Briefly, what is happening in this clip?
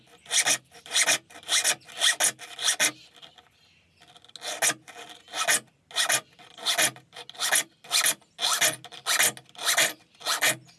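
Hand sharpening of a vintage Sorby of Sheffield dovetail saw.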